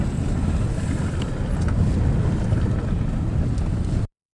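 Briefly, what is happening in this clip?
Wind buffeting the microphone together with road noise while filming out of a moving car.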